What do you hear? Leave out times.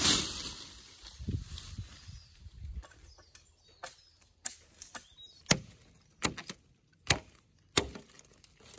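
A machete chopping into thin sapling trunks.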